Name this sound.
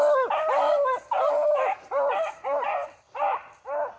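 beagle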